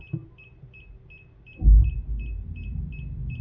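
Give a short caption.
Kaiweets ST100 voltage tester beeping in non-contact (NCV) mode.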